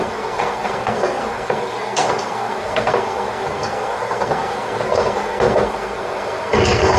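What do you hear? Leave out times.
Electric hand mixer running with dough hooks in a stainless steel bowl, the hooks clattering and knocking against the metal as they work a thick dough.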